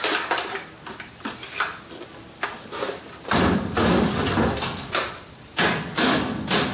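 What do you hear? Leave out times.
Plastic clicks and knocks as a K&H brooder heat plate's legs are handled.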